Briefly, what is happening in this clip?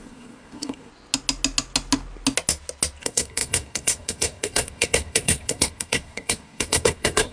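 Sharp metallic clicks of a screwdriver tip working at a rust-encrusted Walther P38 pistol frame.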